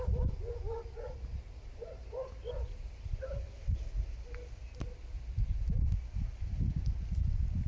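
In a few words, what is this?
cat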